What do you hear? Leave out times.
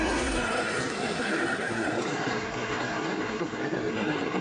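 Steady aircraft engine roar.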